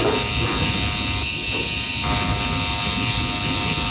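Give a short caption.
Permanent-makeup tattoo machine running with a faint, steady buzz as its needle works along the lash line.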